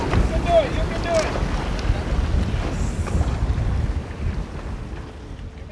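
Wind buffeting the microphone and sea noise from aboard a boat on open water, with a steady low rumble, fading out near the end.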